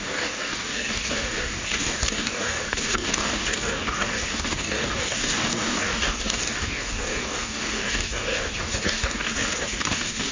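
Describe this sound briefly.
Mountain bike riding fast down a dirt singletrack: continuous tyre noise on dirt and roots, with the bike rattling and the rear hub ratchet ticking while coasting.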